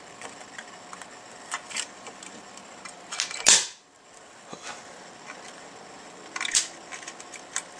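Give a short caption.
120-volt mains current arcing across a VCR circuit board.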